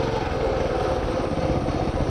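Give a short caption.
A small vehicle engine running steadily as it travels, its pitch shifting a few times along the way.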